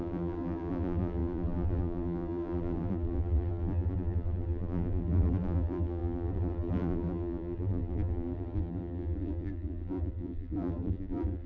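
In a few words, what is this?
motorcycle engine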